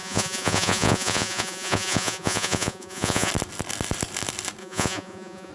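Stick-welding arc of a 6013 electrode on steel plate, crackling and popping irregularly. The crackling stops about four and a half seconds in as the arc is broken at the end of the bead.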